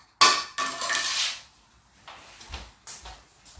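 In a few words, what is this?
stomp glider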